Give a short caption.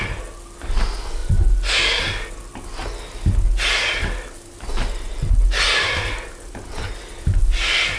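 Hard breathing of a man mid-workout.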